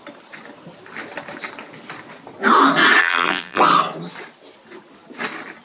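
Shiba Inu vocalizing: a loud outburst about two and a half seconds in that lasts about a second, followed straight away by a shorter one.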